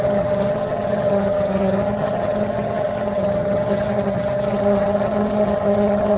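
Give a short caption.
Multirotor drone's motors and propellers humming steadily as it hovers.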